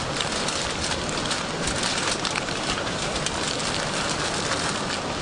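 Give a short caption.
Steady rush of running water throughout, with aluminium foil crinkling as hands handle it.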